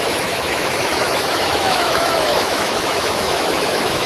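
Muddy flash-flood water from the wadis rushing across a street, a steady rush of fast-flowing water.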